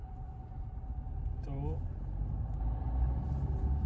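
Maruti Swift's 1.3-litre four-cylinder DDiS diesel engine and road noise heard from inside the cabin: a steady low rumble that grows slowly louder as the car drives in first gear.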